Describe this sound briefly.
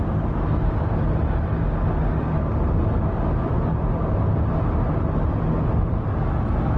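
Steady road and engine noise inside the passenger cabin of a moving car, deepest at the low end.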